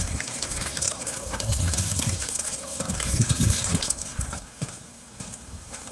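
Petrol pouring from the open outlet nipple of a new in-line fuel filter and splashing below, pushed through by the electric fuel pump with the ignition switched on to prime the filter and avoid an air lock. The flow dies down to a few drips about two-thirds of the way through.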